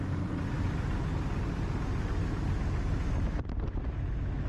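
1999 Jeep Grand Cherokee engine idling steadily, with its cooling system freshly refilled after a water pump and thermostat replacement. There is a brief break about three and a half seconds in, after which the high hiss is fainter.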